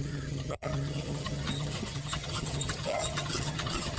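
Old Petter diesel engine clacking rhythmically over a steady low rumble as it is being started by hand, the clacks growing sharper and more frequent about three seconds in.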